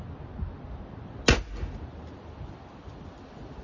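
A single shot from a T4E CO2-powered .68-calibre less-lethal pistol about one and a half seconds in: one sharp crack with a brief ring after it.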